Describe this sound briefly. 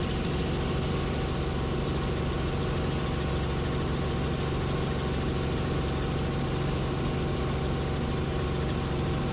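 Small helicopter in level flight heard from inside the cabin: steady engine, gearbox and rotor noise, a constant low drone with a fixed higher tone above it.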